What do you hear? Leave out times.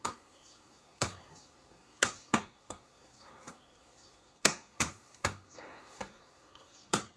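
A beach volleyball being hit with the hands and bouncing off a wall in a rally. There are about fifteen sharp slaps in irregular runs, often two or three in quick succession.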